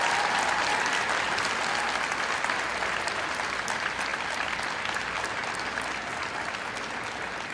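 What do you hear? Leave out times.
Arena crowd applauding as a performance ends.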